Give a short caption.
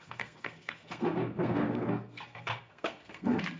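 Stiff brush scrubbing a monitor's power-supply circuit board with rapid scratchy strokes while it is cleaned.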